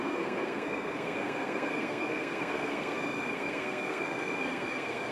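2010 Metrowagonmash 81-717.5A/714.5A metro train running away into the tunnel: a steady rumble of wheels on rail with a high, steady wheel squeal that fades out near the end.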